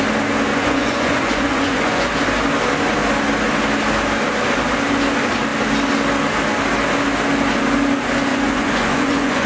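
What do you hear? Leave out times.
LMW LR60 ring spinning frames fitted with H-Fang compact spinning attachments, running in production: a loud, steady whir of spindles and drafting rollers over a constant hum, with no change in pace.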